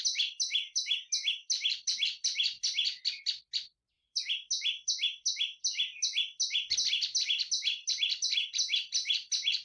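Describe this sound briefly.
Prenjak lumut singing gacor.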